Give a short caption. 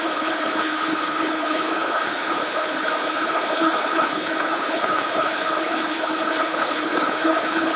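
Vitamix A3500 blender running on its top speed, blending frozen pineapple with coconut milk and pineapple juice.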